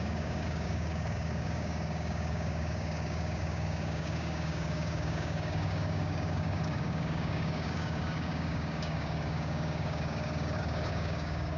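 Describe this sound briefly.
Iseki Frontier 110 mini combine harvester's diesel engine running steadily at close range while the machine is driven.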